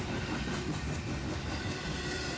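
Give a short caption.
CSX intermodal and autorack freight cars rolling past close by: a steady, loud rumble and clatter of steel wheels on the rails.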